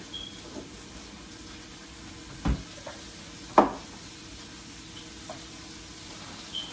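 Kitchen cupboard opened and things inside handled: two sharp knocks about a second apart, a few lighter clicks, and two brief high squeaks. Under it a steady sizzle from a pan frying on the gas stove.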